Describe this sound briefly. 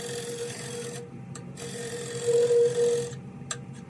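Wood lathe running with a steady hum while a turning tool cuts a tenon into the base of a spinning California pepper wood blank.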